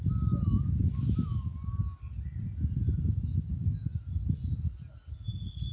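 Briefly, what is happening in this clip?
Wild birds calling in the forest.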